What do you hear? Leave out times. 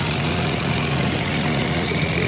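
The diesel engine of a 2006-model combine harvester running steadily at a constant speed, heard from the driver's seat. It is broken by three brief dropouts.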